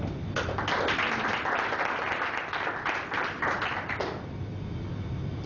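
Audience applauding: a short round of clapping that starts about half a second in and stops about four seconds in.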